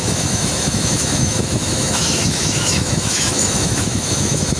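Industrial vacuum cleaner running steadily, its hose nozzle sucking over a fabric-covered upholstery panel.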